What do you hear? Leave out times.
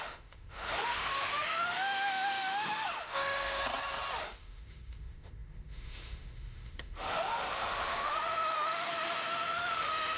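Wild Badger Power 40V brushless cordless chainsaw with a 14-inch bar cutting through logs, a steady electric motor whine over chain noise.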